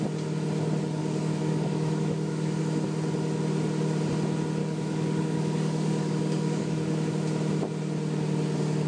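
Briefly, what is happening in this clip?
A wakesurf boat's engine running at a steady speed, a constant hum, with the rush of the churned wake water behind it.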